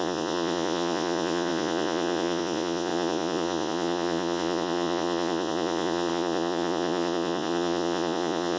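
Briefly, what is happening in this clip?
Boat engine running steadily, a constant hum with a fast, even rattle of firing pulses.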